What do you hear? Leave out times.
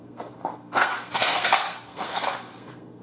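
Clatter of kitchenware and utensils being handled: scattered knocks and clinks.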